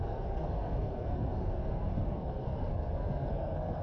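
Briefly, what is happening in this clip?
Passenger train running along the track, heard from inside the carriage at the window: a steady, loud rumble of wheels and carriage with no distinct clicks or squeals.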